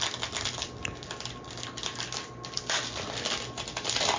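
Foil wrapper of a trading-card pack crinkling as it is handled and torn open, the crackling loudest near the end.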